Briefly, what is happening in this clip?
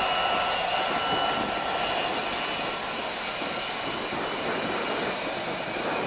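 Four-engine Boeing 707 jet engines running at high power on the takeoff roll and fading.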